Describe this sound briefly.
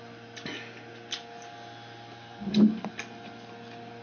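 Close-up eating sounds: chewing, and seafood and shells handled by hand.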